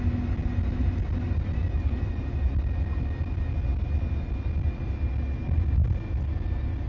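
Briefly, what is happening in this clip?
Bus engine and road noise heard from inside the driver's cabin while cruising, a steady low rumble with a faint high whine over it.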